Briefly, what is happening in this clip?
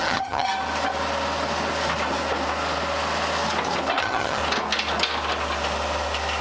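A Hitachi hydraulic excavator's diesel engine runs steadily under load while the boom presses down and the upper body swings round. Over it sits the whine of the hydraulic system, a few high tones that shift as the controls are worked.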